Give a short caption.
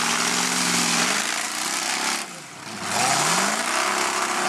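Lifted mud-bog Jeep's engine revving hard as it ploughs through a mud pit, the revs dropping and climbing again several times, with a loud rush of splashing mud and water.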